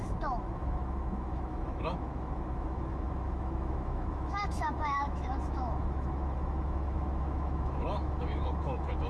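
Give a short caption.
Steady low drone of a car's engine and tyres at motorway speed, heard inside the cabin, with a few short high-pitched voice sounds now and then.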